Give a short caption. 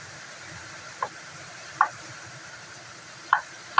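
Kitchen knife tapping a wooden chopping board as potatoes are diced: sharp, irregular knocks, sometimes in quick runs of three or four.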